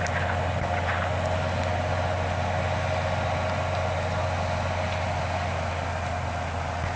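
John Deere 6530 tractor's 130 hp diesel engine running steadily under load while pulling a four-furrow plough through the soil. A couple of sharp clicks sound about half a second in and near the end.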